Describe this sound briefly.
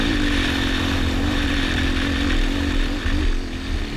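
Yamaha Raptor 250 quad's single-cylinder four-stroke engine racing on a dirt motocross track, heard from the rider's helmet. Throttle is worked on and off through the first stretch, with a few sharp knocks as the quad crosses rough ground.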